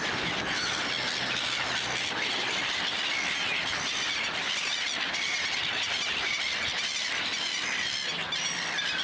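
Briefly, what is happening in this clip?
A large flock of gulls calling all at once, many high cries overlapping without a break.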